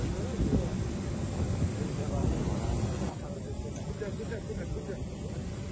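Steady aircraft noise from a parked airliner, with several people's voices talking underneath and a thin high whine. The upper rushing part of the noise drops away about halfway through.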